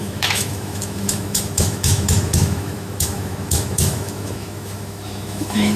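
Granite pestle pounding chilies, garlic and salt in a granite mortar: about ten sharp knocks at an uneven pace, ending about three and a half seconds in, as the chilies are crushed into a paste.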